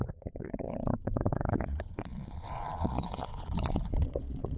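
Muffled underwater gurgling and churning of water around a submerged camera microphone, with many scattered small clicks; the treble drops out suddenly as it goes under.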